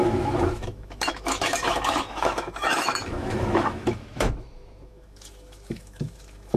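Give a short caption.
Kitchen dishwork at a counter.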